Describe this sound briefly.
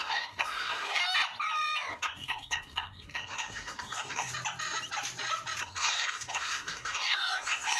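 A flock of Aseel chickens clucking and calling continuously in a dense overlapping chatter.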